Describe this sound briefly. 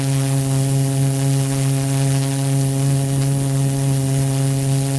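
Multirotor drone's electric motors and propellers humming steadily at a nearly constant pitch, picked up by the drone's own onboard camera.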